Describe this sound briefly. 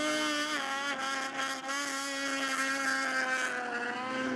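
Racing snowmobile engines running at high revs while the sleds skim across open water. The pitch rises and falls over and over as the riders work the throttle.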